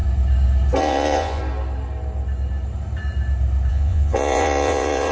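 Norfolk Southern diesel freight locomotive blowing its air horn for a grade crossing as it approaches, over the steady low rumble of its engine. There is a short blast about a second in, a fainter one around three seconds, then a long blast from about four and a half seconds in.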